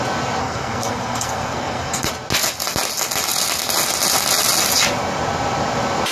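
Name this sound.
welding arc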